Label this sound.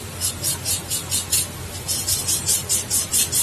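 paintbrush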